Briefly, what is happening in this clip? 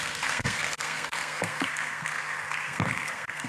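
Congregation applauding.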